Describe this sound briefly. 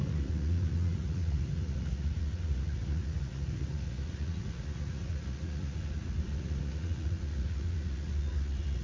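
Steady low background rumble, like a motor or road traffic.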